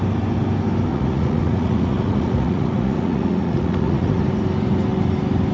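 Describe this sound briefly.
Engine and road noise inside the cab of an old vehicle driving along, a loud steady sound with a strong low hum.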